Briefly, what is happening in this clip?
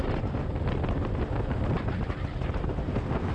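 25 hp Tohatsu two-stroke outboard motor pushing a small boat along.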